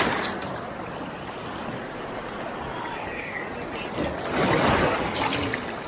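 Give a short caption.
Small sea waves washing in over a person sitting in shallow surf, with splashing and sloshing around the body. Three surges come in.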